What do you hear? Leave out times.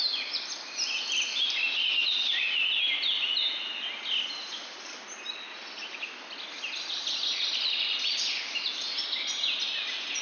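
Many small birds chirping and twittering over a steady soft hiss.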